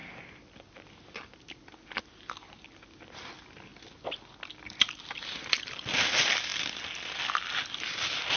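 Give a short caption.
Close-miked eating sounds: chewing a mouthful of chocolate cake with candy-coated chocolates, with many sharp crunches throughout.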